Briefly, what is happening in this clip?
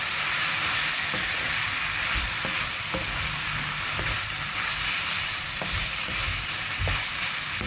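Instant noodles sizzling as they are stir-fried in a hot pan, stirred with scattered scrapes and clicks.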